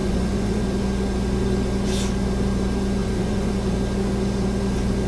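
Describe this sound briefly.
Steady low room hum with a few constant tones.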